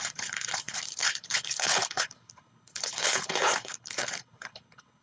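Foil wrapper of a trading card pack being crinkled and torn open by hand, in two spells of crackling, the sharpest rip about one and a half seconds in.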